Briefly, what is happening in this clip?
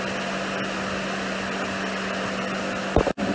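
Steady low electrical hum with faint hiss: room tone.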